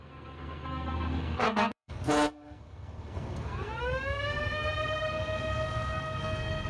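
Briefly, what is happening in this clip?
Truck horns.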